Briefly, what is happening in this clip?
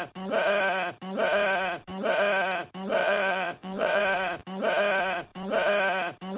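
Sheep bleating.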